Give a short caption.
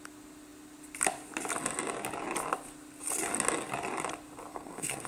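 Plastic ball-track cat toy with a corrugated cardboard scratch pad rattling in repeated bursts as a kitten paws at it and climbs on it.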